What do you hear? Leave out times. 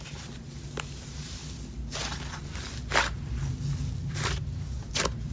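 Hands squishing and stretching a soft white slime, giving irregular sharp clicks and crackles.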